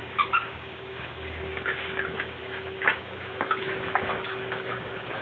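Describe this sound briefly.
Two pit bull puppies play-fighting over a toy: faint, scattered short squeaks and whines, with light clicks and rustling from their scuffle.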